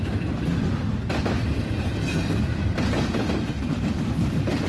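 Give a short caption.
Double-stack container freight train rolling past, loud and steady: the wagons rumble and their wheels clack over the rail joints.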